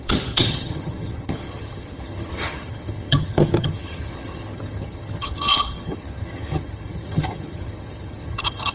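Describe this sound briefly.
Metal hardware and hand tools being handled: irregular clinks and rattles of bolts, nuts and wrenches.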